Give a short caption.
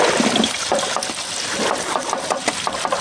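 A beef burger patty sizzling and crackling in an oiled pan, with a knife chopping an onion on a wooden board in quick runs of taps.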